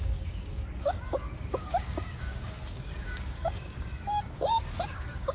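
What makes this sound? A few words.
animal calls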